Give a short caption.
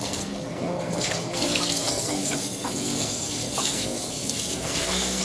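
Water running from a garden hose into a plastic cup-noodle cup, overflowing and splashing down onto the floor below.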